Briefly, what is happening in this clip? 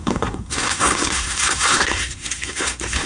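Bubble wrap and a torn plastic mailer envelope being handled and crinkled by hand.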